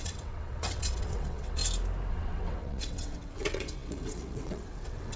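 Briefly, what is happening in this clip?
A metal shovel scraping and clinking among charcoal embers under a clay stove, with scattered sharp metallic clinks, over a steady low rumble.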